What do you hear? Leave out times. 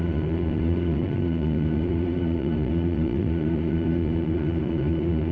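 Steady engine noise of an airliner heard from inside the cabin, a constant rushing roar with a steady hum through it and a lower drone that fades in and out.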